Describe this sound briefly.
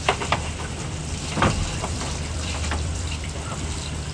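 Water sprinkling steadily from a galvanized metal watering can's rose onto loose seeded soil, with a few light knocks.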